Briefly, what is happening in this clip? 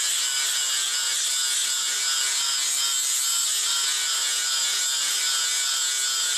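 Angle grinder with a coarse abrasive disc grinding a steel bar, a steady high whine and rasp of the disc on the metal that dips briefly a few times as the disc comes off and goes back on the work.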